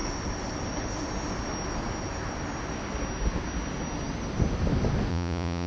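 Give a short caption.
Steady wind rush and rolling noise from a Gotway MCM4 electric unicycle riding along a paved footpath.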